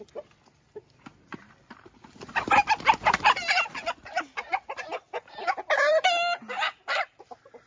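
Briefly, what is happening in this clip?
Chickens clucking quietly.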